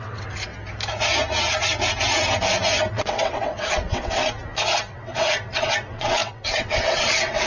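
Hand filing: rapid back-and-forth rasping strokes, about two or three a second, starting about half a second in. A sharp edge is being filed smooth.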